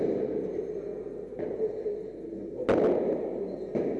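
Padel ball struck by paddles during a rally: two sharp hits, one right at the start and one about three seconds in, over steady background noise.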